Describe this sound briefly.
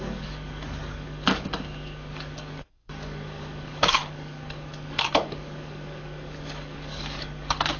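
A camcorder's steady low electrical hum.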